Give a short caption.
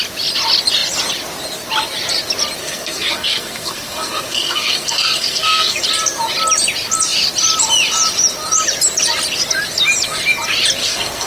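Wild birds calling and chirping in a wetland.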